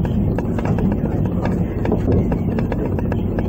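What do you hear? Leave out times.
Crows tapping on a skylight and roof: a run of small clicks.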